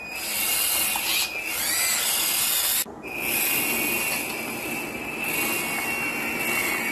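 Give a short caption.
Electric drive motors and lift servo of a radio-controlled Cat skid steer loader, a high steady whine that starts and stops as the machine drives and works its forks.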